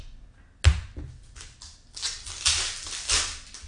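Trading cards being handled by hand, with a sharp tap about a second in. From about two seconds in there is a stretch of crinkling as a foil card pack wrapper is torn open.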